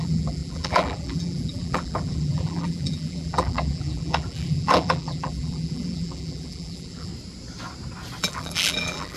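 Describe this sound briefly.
Scattered clinks and knocks of metal hand tools and parts being picked up, handled and set down on concrete, with a steady high insect buzz behind.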